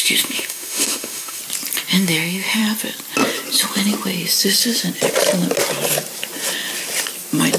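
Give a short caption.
Soft, whispery speech throughout.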